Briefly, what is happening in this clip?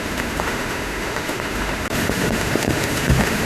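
Raindrops falling.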